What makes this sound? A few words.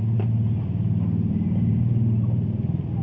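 vehicle engine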